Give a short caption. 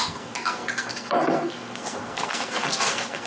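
Metal utensils clinking and scraping against a glass jar and a wooden cutting board.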